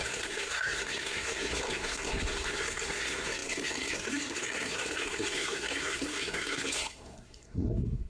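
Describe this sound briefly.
A thin stream of water pouring into a clear plastic storage tub with a gravel bed, splashing steadily as the tub fills.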